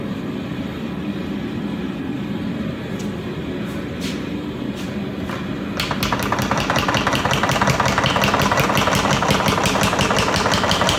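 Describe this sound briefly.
25-pound Little Giant mechanical power hammer.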